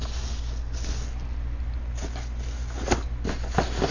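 Soft handling sounds of plastic-wrapped toy boxes being moved on carpet, with a few light taps late on, over a steady low hum.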